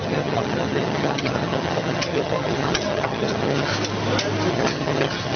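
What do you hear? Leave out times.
A döner knife slicing and scraping meat off a vertical spit, with frequent short sharp clicks of the blade, over sizzling, background chatter and a steady low hum from the counter.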